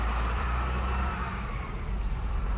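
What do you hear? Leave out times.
Wind buffeting the microphone in a moving car, in irregular low gusts.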